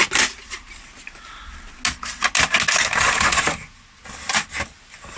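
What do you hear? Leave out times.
A VHS cassette being pushed into the front loading slot of a Hitachi VT-M640E VCR: scattered plastic clicks and knocks.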